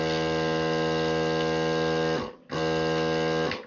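A small 12-volt mini airbrush compressor runs with a steady electric hum. It is switched off about two and a half seconds in and winds down, runs again for about a second, then stops near the end with a click of its switch.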